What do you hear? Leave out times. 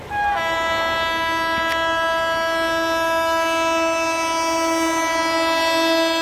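Passenger coaches of an express train running fast past a platform, a steady noise of wheels on the track. After a sudden break, a Vande Bharat Express trainset sounds one long, steady horn blast.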